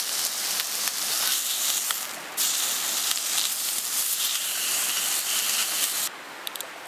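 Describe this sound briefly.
A mountain stream runs steadily in the background.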